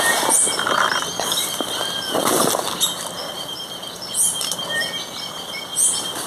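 Rural pond-side ambience: birds give short chirps and whistled arching calls over a steady high insect buzz, with light rustling. A louder rustle comes near the end.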